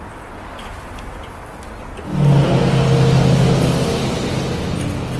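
A motor starts abruptly about two seconds in and runs with a steady low hum, then slowly fades.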